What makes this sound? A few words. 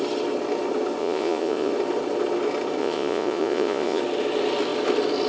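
drill press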